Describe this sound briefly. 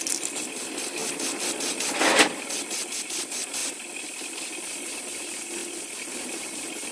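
Steady hissing with runs of rapid, evenly spaced ticking.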